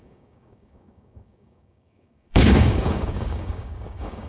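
A single loud firework shell bang a little past halfway, followed by a rumbling echo that fades over about two seconds.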